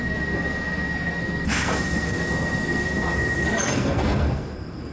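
Stockholm Metro C6 train standing at a platform with a low steady hum. A steady high door-closing warning tone sounds for about four seconds, with a sharp clunk about two seconds in. The sliding doors then close with a rush of noise near the end.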